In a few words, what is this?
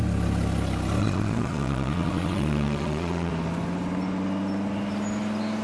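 car engine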